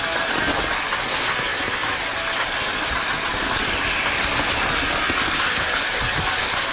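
Mountain bike descending a rough trail: a continuous rattle and rumble of the bike frame and tyres jolting over the ground, with dense irregular knocks throughout.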